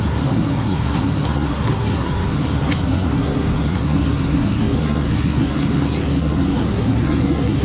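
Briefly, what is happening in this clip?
Steady mechanical hum with a few fixed low tones, running evenly.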